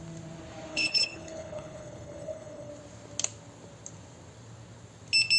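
Handheld infrared thermometer beeping as temperature readings are taken off an electric scooter's hub motor: a short beep about a second in and two short beeps near the end, with a sharp click in between.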